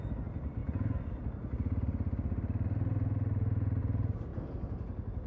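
Jawa 42's single-cylinder engine and exhaust running while the motorcycle is ridden, a steady low pulsing note that gets a little louder and steadier from about one and a half to four seconds in.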